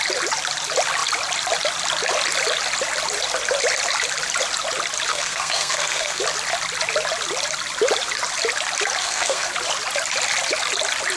Vyžuonos, Lithuania, riverscape
stones in the river add more murmurring sound...
Utenos apskritis, Lietuva, 30 August 2019, 17:20